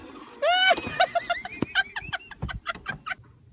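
A person's high-pitched cackling laugh: one long whooping cry just before half a second in, then a quick run of short hee-hee bursts that trail off before the end, with a couple of sharp knocks among them.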